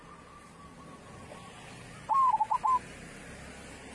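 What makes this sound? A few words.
zebra dove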